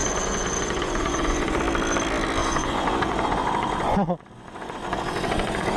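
Two-stroke moped engine running under way. A little over four seconds in, the engine note falls away sharply and the sound drops for a moment, then builds back up.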